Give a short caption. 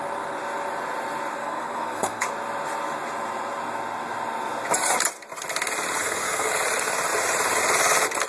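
Juki LK-1920 bartacking machine: a steady hum with a few light clicks while the work is set in the clamp.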